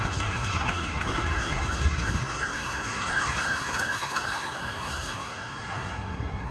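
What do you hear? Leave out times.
An emergency vehicle's siren passing along a city street, heard over steady traffic rumble.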